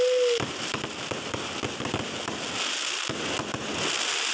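Aerial fireworks going off: a rapid, irregular run of sharp bangs and pops over a continuous hissing crackle of burning sparks.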